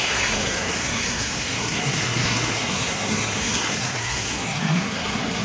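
Gas stove burner flame heating an empty wok, a steady rushing noise.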